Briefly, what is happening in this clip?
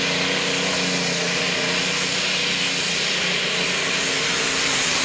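Multi-engine modified pulling tractor at full throttle under load while pulling the sled.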